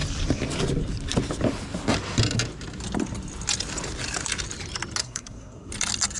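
Irregular light clicks, taps and rattles of fishing gear being handled aboard a plastic kayak, busiest in the first three seconds and again near the end.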